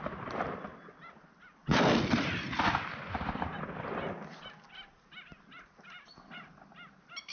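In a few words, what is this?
shotgun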